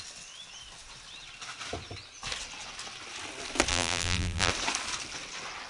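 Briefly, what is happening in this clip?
A bicycle ridden fast down a dirt trail passes close by.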